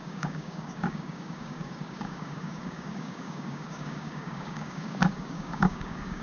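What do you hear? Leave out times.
Steady rolling noise of a bicycle being ridden over a sandy track, with a few irregular sharp clicks and knocks from the bike.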